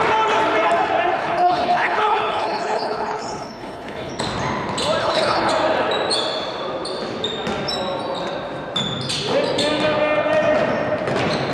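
Basketball game play on a wooden gym floor: the ball bouncing, short high sneaker squeaks, and players and coaches shouting, echoing in the hall.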